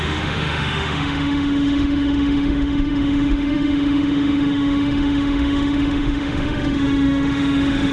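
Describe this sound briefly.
Krone BiG X 780 self-propelled forage harvester running under load while chopping maize: a loud, steady engine and chopper drone whose pitch shifts slightly a few times.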